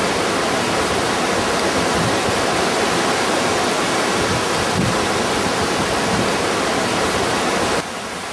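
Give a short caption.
Steady rush of a mountain stream.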